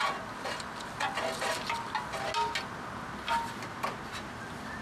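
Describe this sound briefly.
A string of light metallic clicks and clinks from hands working on a stopped Honda EG1500X generator, a few of them leaving a brief ringing note. The engine is not running.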